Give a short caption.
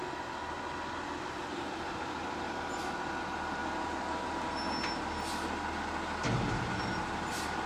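Front-loader garbage truck (American LaFrance Condor chassis with a New Way Mammoth body) running steadily as it manoeuvres, with a steady high whine over the engine.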